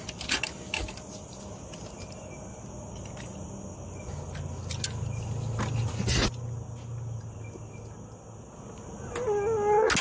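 Socket and extension straining on a seized steel exhaust manifold bolt on a GM 5.3 V8: metallic clicks and knocks, a sharp crack about six and a half seconds in, then near the end a short squeal sliding down in pitch and a loud snap as the bolt breaks off.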